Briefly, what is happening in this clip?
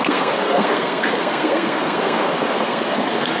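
Shallow mountain stream running steadily over rocks and riffles, with a few light clicks.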